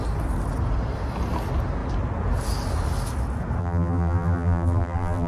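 Steady low background rumble, with a low steady hum joining about three and a half seconds in, and a brief soft rustle of leaves being handled near the middle.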